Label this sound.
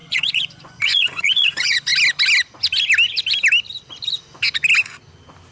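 bulbul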